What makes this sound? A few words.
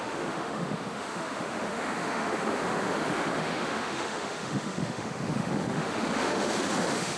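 ocean waves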